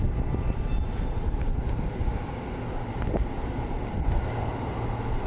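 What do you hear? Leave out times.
Steady low rumble of a subway train moving in the tunnel, with a rush of air, heard on an underground platform.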